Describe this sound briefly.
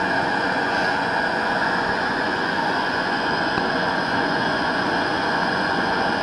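Mini propane-butane canister stove burning at high flame.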